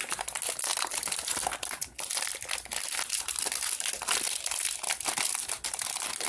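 Clear plastic bag crinkling and crackling in a dense, irregular run as it is worked off a 3x3 speed cube by hand.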